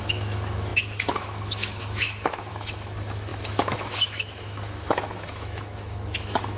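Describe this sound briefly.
Tennis rally on a hard court.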